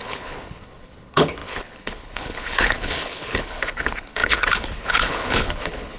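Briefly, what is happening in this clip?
An UPPAbaby Vista V2 stroller bassinet being handled and fitted to the frame.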